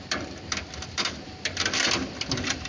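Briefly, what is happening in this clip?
A cat's claws catching and scraping on a window screen as it clambers across it.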